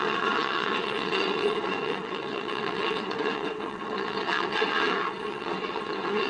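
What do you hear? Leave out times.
Television programme sound played through a TV set's speaker and picked up in the room.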